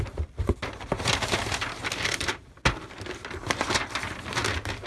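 Crumpled brown kraft paper packing wrap crinkling and rustling as it is handled inside a shipping box, with a sharp snap about two and a half seconds in.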